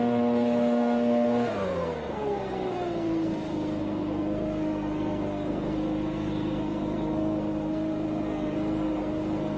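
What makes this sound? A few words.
leaf blower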